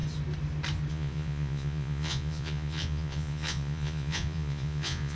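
Donruss Optic trading cards being slid one by one off a stack by gloved hands, each card leaving a short crisp click, about seven in all. A steady low electrical hum runs underneath.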